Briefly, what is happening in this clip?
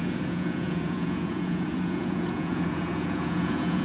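Kubota DC-108X combine harvester working under load while it cuts and threshes rice. Its diesel engine and threshing machinery make a steady, even hum.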